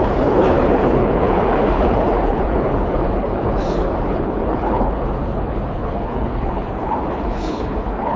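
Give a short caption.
Steady rush of wind buffeting the microphone, with road and tyre noise, while riding a Segway Ninebot Max electric scooter along a city street among traffic.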